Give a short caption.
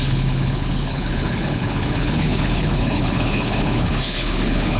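Peterbilt 320 garbage truck with an Amrep Octo automated side-loader, its engine running steadily.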